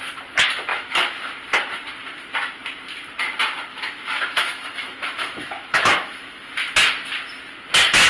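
Kitchen handling noises from someone rummaging: a string of irregular knocks and clatters with rustling between them, the loudest a double clatter near the end.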